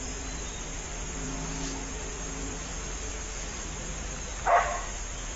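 A dog gives a single short bark about five seconds in, over a faint steady outdoor hiss.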